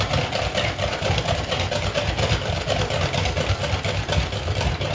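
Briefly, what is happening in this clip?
Wire whisk beating cake batter by hand in a mixing bowl: a fast, steady run of light clicks and swishes.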